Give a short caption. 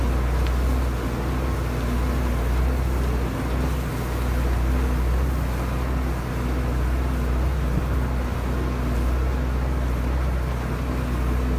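Tractor-driven Cloverdale 500 T vertical mixer running steadily under load: an even, deep drone from the tractor engine and mixer drive, with a steady hum, as the auger tears through a wet, frozen corn-stalk bale.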